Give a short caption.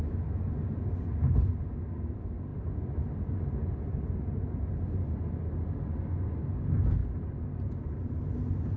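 Steady low rumble of road and engine noise inside a car's cabin while driving along at speed.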